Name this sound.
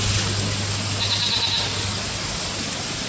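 goat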